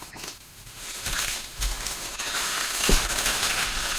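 Crinkling and tearing of packaging as a trading-card hobby box is handled and opened, with one sharp snap about three seconds in.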